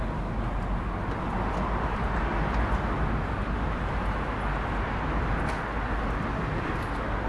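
Steady hum of road traffic, the even wash of passing cars, swelling slightly about one and a half seconds in.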